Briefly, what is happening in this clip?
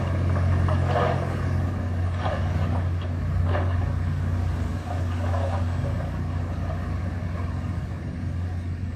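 Heavy diesel engine of earthmoving machinery running steadily at a low pitch.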